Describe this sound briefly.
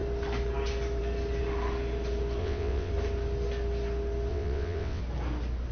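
A steady tone with a fainter, higher tone above it, over a low hum.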